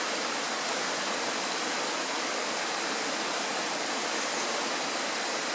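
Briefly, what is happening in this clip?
Kirowa Woda, a Tatra mountain stream, rushing steadily: an even, unbroken water noise.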